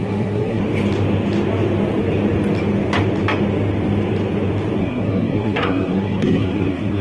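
Steady hum of a supermarket's refrigerated drinks cooler. About three seconds in, two short clinks come as a glass soda bottle is lifted from the shelf, and a louder thump follows near the end.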